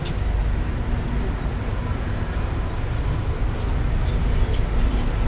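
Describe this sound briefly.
City street traffic.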